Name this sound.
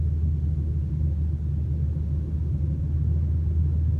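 car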